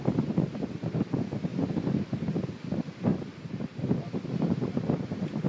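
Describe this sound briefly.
Gusty wind noise buffeting the microphone.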